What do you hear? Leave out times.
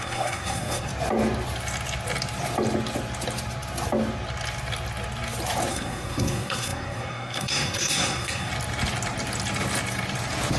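Large slip-joint pliers clinking and scraping on a hydraulic oil filter canister as they are clamped on and worked to turn it: about eight short, sharp metallic knocks at uneven intervals, over a steady low hum.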